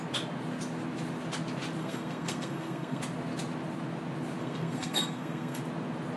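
CT scanner running during a head scan: a steady low machine hum, with scattered faint clicks and two short squeaks.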